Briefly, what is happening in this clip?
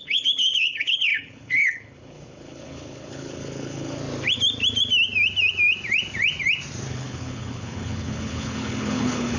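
Male cucak ijo (green leafbird) singing.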